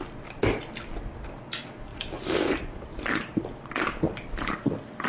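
A person drinking cola straight from a can, gulping: a run of short swallows about every half second, after a single sharp click less than half a second in.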